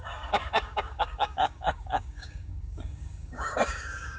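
A man laughing in a quick run of short bursts, followed by a longer, drawn-out breathy sound near the end.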